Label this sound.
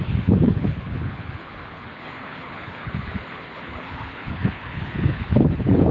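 wind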